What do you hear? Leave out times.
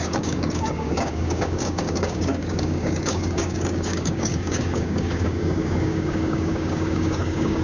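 Heavy diesel engine running steadily with a deep drone.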